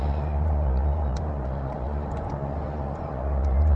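Electric coolant pump of a BMW N52 straight-six running during the coolant bleed procedure, a steady low hum with faint scattered clicks as air is forced out of the cooling system.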